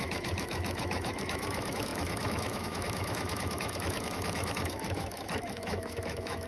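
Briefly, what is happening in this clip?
Computerized embroidery machine stitching a design: a rapid, even clatter of needle strokes over a motor whine that steps up and down in pitch as the stitching speed changes.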